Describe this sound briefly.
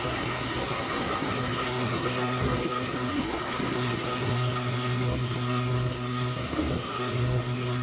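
Motorboat running at towing speed, its engine a steady drone under the rush and splash of the churning wake.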